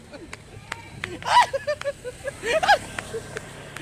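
Two short human vocal exclamations, one about one and a half seconds in and one near three seconds, over a low steady background hum.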